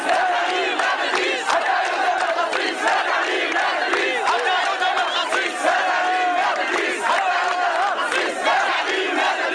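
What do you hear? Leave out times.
Large crowd of men shouting together, many voices overlapping at a steady, loud level.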